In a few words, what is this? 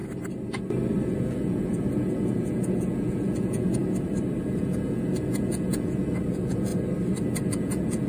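hammer on anvil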